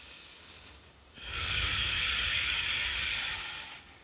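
A woman breathing deeply into a headset microphone while holding a wide squat yoga pose: a faint breath, then about a second and a half in a louder, airy breath lasting roughly two and a half seconds.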